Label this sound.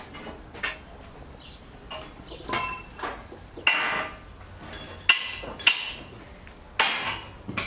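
kitchen utensils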